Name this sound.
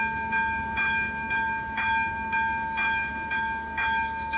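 crossing bell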